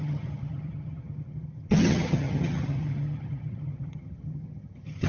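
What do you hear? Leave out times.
Aerial firework shells bursting overhead.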